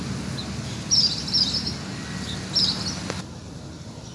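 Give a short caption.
Outdoor ambience.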